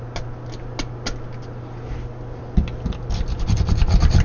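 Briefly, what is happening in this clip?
Metal rake pick scraping and clicking rapidly over the pin tumblers of a 2-inch laminated steel padlock held under a tension wrench. It is being raked hard without the lock opening.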